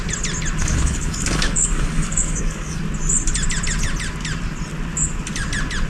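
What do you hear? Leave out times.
Small songbirds chirping and calling, many brief high chirps with a few quick runs of buzzy repeated notes.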